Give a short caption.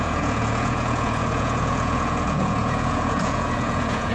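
Zetor Forterra 9641 tractor's four-cylinder diesel engine running, its pitch rising and falling repeatedly as the front loader lifts and swings a spruce log. Knocks sound from the grapple and logs.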